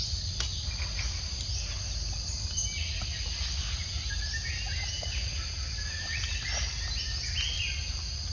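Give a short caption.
Forest ambience: insects droning in two steady high tones, with short bird chirps scattered throughout over a low steady rumble.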